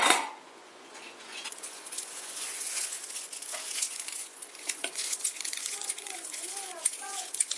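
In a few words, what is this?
vegetable peeler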